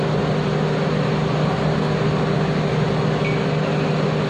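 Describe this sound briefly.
A steady low hum over an even hiss, unchanging throughout: background room noise from something running nearby.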